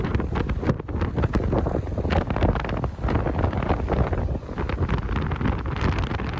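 Coastal wind gusting across the microphone: a rough, low rumble that swells and dips unevenly.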